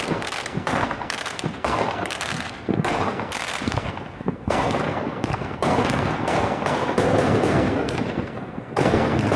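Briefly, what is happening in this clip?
Consumer fireworks going off.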